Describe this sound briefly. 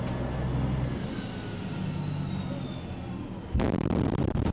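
A steady low drone.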